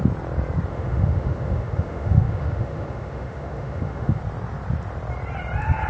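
Low, uneven rumbling noise, and near the end a short animal call with a clear, wavering pitch.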